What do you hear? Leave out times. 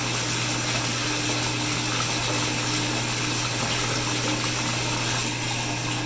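Bath tap running steadily into a filling tub, the stream splashing onto the water, with a constant low hum underneath.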